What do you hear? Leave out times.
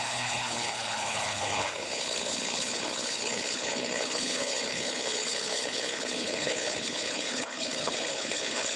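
Chainsaw running at high revs as it cuts into a white pine trunk.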